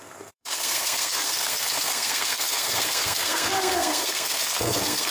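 Chopped onions sizzling in hot oil in a frying pan: a steady crackling hiss that starts suddenly about half a second in, with a few dull thumps partway through.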